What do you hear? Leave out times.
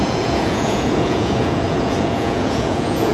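New York City subway train: a steady pitched whine that rises in pitch.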